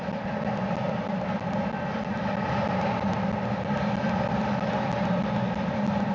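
Double-stack intermodal container train rolling past, a steady rumble of its well cars' steel wheels on the rails, growing a little louder about halfway through.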